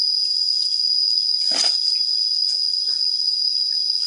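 Steady, high-pitched chorus of insects, one unbroken tone, with a short burst of noise about one and a half seconds in and a sharp click near the end.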